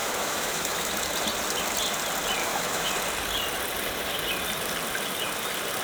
Tyne Steps Garrigill, Alston, UK - Tyne Steps
In Garrigill there is a bridge over the River South Tyne and down below there is a wee sitting area. Which were designed by Peter Lexie Elliott circa 2000. Bit tricky to get down to, so please don't try when wet. And in typical country side style, shortly after I hit record a farm vehicle comes driving over the bridge. You can hear in the recording, with binaural microphones, that I'm moving around having a look under the bridge from the steps.
North West England, England, United Kingdom, 27 March 2022, ~18:00